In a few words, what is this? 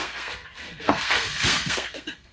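packaging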